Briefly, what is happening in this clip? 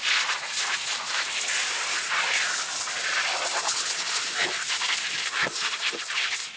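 Wet wool rug being scrubbed by hand with a brush.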